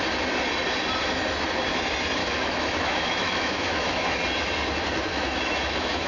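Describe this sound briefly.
Covered hopper cars of a freight train rolling past close by: a steady, even noise of steel wheels on rail, with a strong low rumble.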